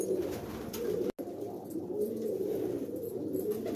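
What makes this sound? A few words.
pigeon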